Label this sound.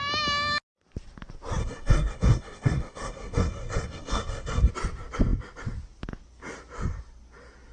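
cat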